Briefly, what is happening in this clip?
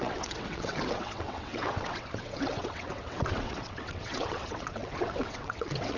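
Kayak paddle strokes in calm sea water.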